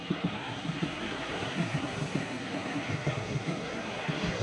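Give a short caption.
A Japanese level-crossing warning bell rings its rapid repeated tone while a Seibu Shinjuku Line electric commuter train approaches.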